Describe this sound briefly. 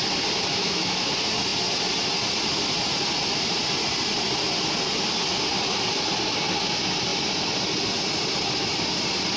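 Band sawmill running and cutting lengthwise through a mahogany beam, loud and steady throughout.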